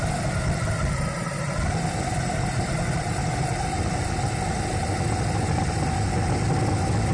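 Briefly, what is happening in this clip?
Small demonstration ramjet engine running steadily on a test stand.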